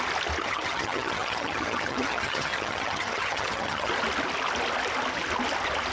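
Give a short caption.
Small creek running in open water between snow-covered ice shelves, a steady rush of water.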